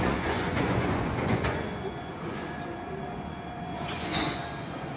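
London Underground tube train, with a few sharp clicks and knocks in the first two seconds, then a steady rumble under a faint continuous whine.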